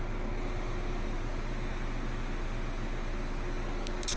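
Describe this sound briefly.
Steady hum and hiss.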